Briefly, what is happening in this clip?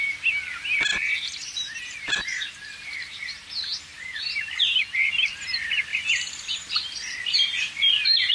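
Small birds chirping and twittering continuously.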